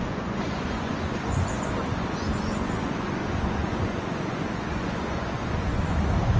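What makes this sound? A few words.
wind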